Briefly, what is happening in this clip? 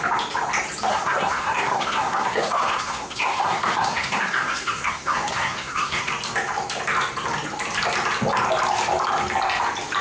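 A thin stream of water from a bathtub spout splashing steadily onto the floor of an almost empty tub.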